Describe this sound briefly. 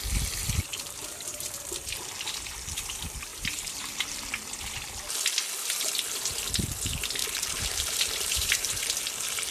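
Water running from an outdoor metal tap into a clay bowl of dried berries being rinsed, splashing and spilling over the bowl's rim onto wet concrete. The sound of the flow changes abruptly several times.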